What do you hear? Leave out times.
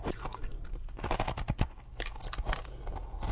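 Close-miked biting and chewing of frost-covered ice: dense, crisp crunching and crackling.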